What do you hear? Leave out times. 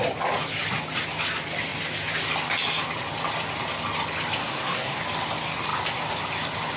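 Water running steadily from a hose onto a concrete floor, with a few sharp knocks.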